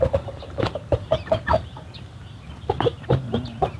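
Young three-month-old Pama chickens clucking faintly while they forage: short, soft clucks come in scattered groups, with a few small clicks between them.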